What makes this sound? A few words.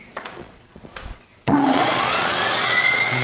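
orbital sander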